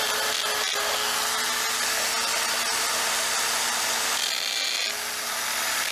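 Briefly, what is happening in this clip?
Angle grinder with a masonry blade cutting a groove into hard cement-stabilized earth block: a steady high motor whine over harsh grinding noise.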